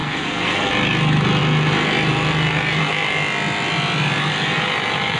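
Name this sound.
hair clipper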